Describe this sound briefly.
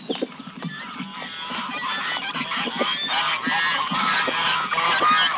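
Chickens clucking.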